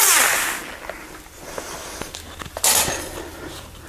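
Handling noise as a bicycle wheel is put down and the turntable is stepped off: a brief rushing swish in the first second, then one sharp knock a little before three seconds in.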